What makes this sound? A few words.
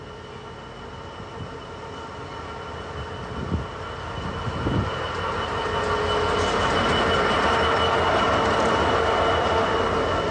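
freight train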